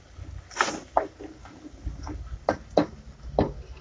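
Wooden spoon knocking and scraping in a pot as fried prawns are lifted out onto a plate: about six sharp taps, one with a short hiss about a second in.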